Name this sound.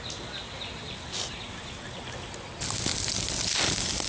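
campfire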